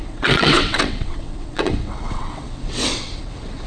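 Metal clinks and clunks of bolts and tools being handled while the gearbox is fitted to a motorcycle frame: a sharp cluster about half a second in, a single clink near two seconds, and a short scraping rustle about three seconds in.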